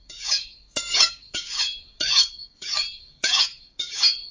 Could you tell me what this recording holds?
Sharpening a knife
Recorded with zoom H4N
sharpening, blade, kitchen